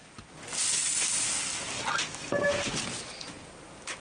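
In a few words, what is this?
nuts in bowl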